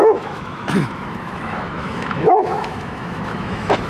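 A dog on a leash gives three short yips, the second falling in pitch.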